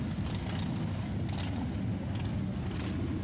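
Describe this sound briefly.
Many motorcycle engines idling and running together as a large mixed group of bikes rolls at walking pace, a steady dense rumble. Brief sharper sounds come through now and then.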